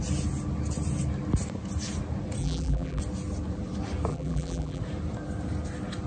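Hands rubbing and stroking a baby monkey's fur and arm in a massage: soft, irregular brushing strokes. A single small click about one and a half seconds in.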